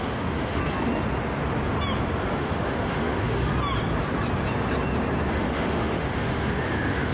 recorded with KORG MR-2, seagulls